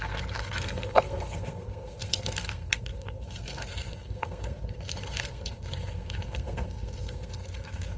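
Wood-shaving and paper bedding rustling and crinkling as a small pet rodent digs through it, in irregular scrabbles and small clicks, with one sharper click about a second in.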